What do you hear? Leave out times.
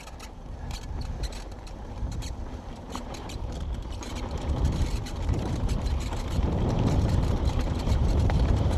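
Mountain bike rolling fast down a rough, rocky gravel trail: tyres crunching over loose stones and the bike rattling over the bumps.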